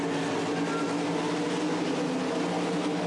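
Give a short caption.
A field of winged dirt-track sprint cars racing, their V8 engines running at high revs in a loud, steady drone that wavers as the cars circle the oval.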